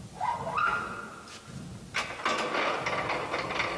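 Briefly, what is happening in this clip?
Metal squealing and scraping from the mechanism of a scale-model energy-absorbing road barrier being worked by hand.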